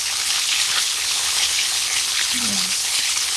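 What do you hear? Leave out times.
Coated chicken pieces deep-frying in hot oil in a pan: a steady sizzle throughout.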